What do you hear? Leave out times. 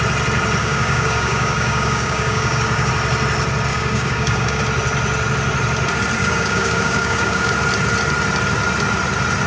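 Truck engine running steadily while driving, heard from inside the cab.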